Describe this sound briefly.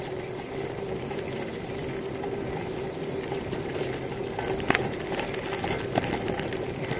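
Bicycle rolling over rough, patched asphalt: steady tyre noise with a constant hum and frequent rattling clicks from the bike.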